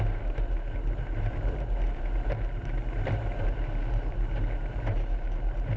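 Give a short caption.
Jet boat running flat out: a loud, steady low engine and water-jet rumble mixed with rushing wind and spray, with scattered short thumps as the hull hits the chop.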